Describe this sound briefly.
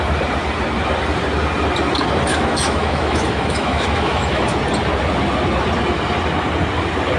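Tracked hydraulic excavators digging earth and rock.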